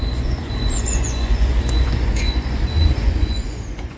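Small birds chirping, with short high whistles and glides, over a steady low outdoor rumble.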